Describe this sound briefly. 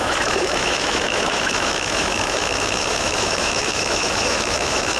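Fast river water rushing.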